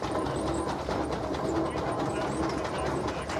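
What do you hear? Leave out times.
Steam traction engine under way: its running gear and drive wheels clatter and squeal steadily.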